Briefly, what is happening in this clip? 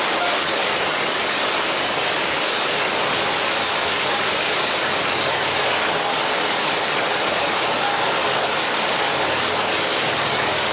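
Steady rushing noise with no break and no change in level.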